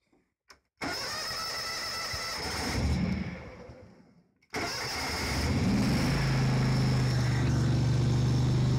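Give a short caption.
John Deere lawn tractor's engine cold-started.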